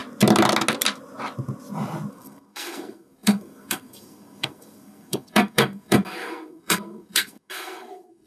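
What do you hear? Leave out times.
Small magnetic balls clicking and snapping against each other in an irregular string of sharp clicks.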